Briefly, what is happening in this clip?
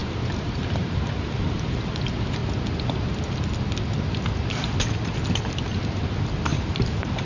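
Hot oil sizzling and crackling in a pan over a camping gas stove on high flame, with many small scattered pops and a steady low rush underneath.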